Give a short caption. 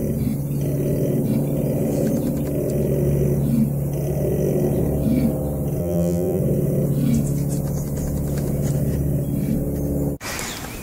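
Male koala bellowing.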